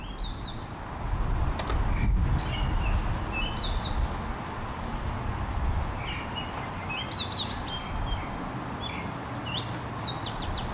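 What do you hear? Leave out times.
Small birds chirping over a low background hum.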